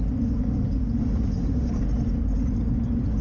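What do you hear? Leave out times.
Riding noise picked up by a camera mounted low on a moving bicycle: a steady low rumble of wind and road vibration, with a few faint knocks.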